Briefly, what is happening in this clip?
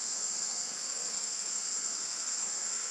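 Forest insects making a steady, high-pitched drone without a break.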